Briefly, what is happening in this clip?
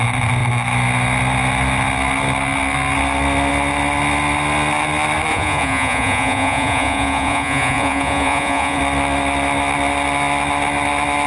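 Honda Twister 250's single-cylinder four-stroke engine running hard at high revs on track, over heavy wind rush on the microphone.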